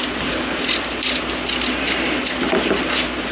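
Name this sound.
pouring liquid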